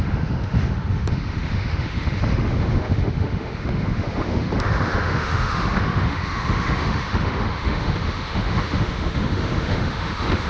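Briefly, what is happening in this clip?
Wind rushing over the microphone of a camera riding on a moving road bicycle, a steady low rumble of noise with no pauses.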